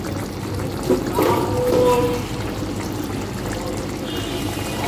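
Fish curry simmering in a pot, a steady bubbling, with a few light clicks about a second in and again about two seconds in.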